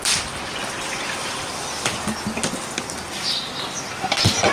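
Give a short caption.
Kitchen knife cutting a vegetable on a wooden cutting board, a series of irregular sharp knocks.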